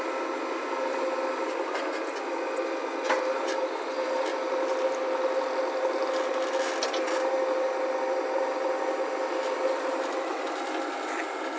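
JCB 3DX backhoe loader working its digging arm: the engine and hydraulics run steadily with one constant whine, and a few faint clicks come through about two and a half and six and a half seconds in.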